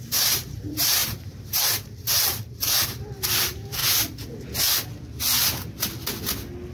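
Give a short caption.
Stiff straw broom sweeping a concrete floor: about a dozen short, brisk swishes in a steady rhythm, ending with three quick short strokes.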